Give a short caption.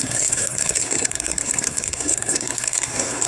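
Bicycle riding noise: the bike and its loose gear rattling and clicking over the pavement.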